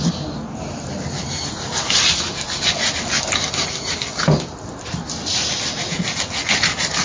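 Knife scraping and slicing through a golden trevally fillet on a cutting board in short repeated strokes, with one sharp knock a little under four and a half seconds in.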